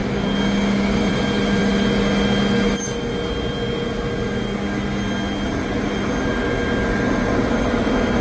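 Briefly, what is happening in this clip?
Holz-Her Streamer 1054 edgebander running: a steady motor hum and whine from its spindle and trimming units, over a rushing noise.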